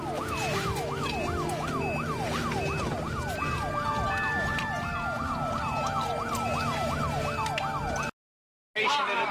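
Ambulance siren on the yelp setting: a fast, repeating rise-and-fall wail, with a slower wail and a steady tone over it from about the middle, above a low vehicle rumble. It cuts off abruptly near the end.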